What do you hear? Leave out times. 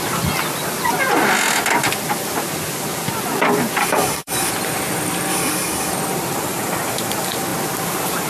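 A handful of separate clunks and clicks from a Toyota car's hood release lever and front hood latch being worked and the hood being raised, with a brief scrape.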